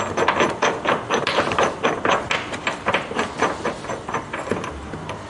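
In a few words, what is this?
bolt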